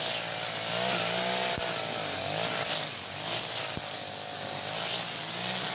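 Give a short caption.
iPower EH40 four-stroke backpack brush cutter running at high revs, its nylon-line trimmer head cutting through grass and weeds.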